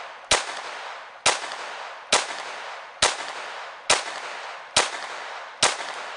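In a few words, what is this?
pistol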